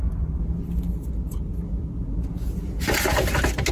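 Crackling and clicking of plastic action-figure packaging being handled, a quick run of sharp crinkles about three seconds in, over a low steady hum.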